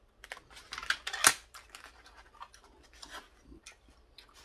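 Styrofoam takeout containers being handled, a box lifted off the stack: soft scraping, rubbing and clicking of foam, with one sharper, louder snap a little under one and a half seconds in.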